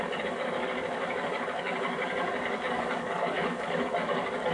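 Sukhoi aerobatic plane's nine-cylinder radial engine running steadily just after start-up, propeller turning.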